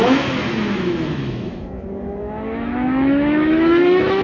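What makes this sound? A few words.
motorcycle engine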